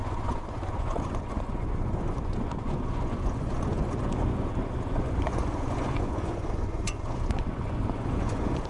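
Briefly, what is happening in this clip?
Royal Enfield Himalayan's single-cylinder engine running as the motorcycle is ridden off-road, with wind buffeting the microphone. A few sharp clicks and knocks come through.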